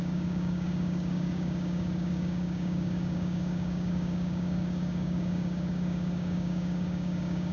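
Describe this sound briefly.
Floatplane's propeller engine in cruise, heard from inside the cabin: a loud, unchanging drone with one strong low hum.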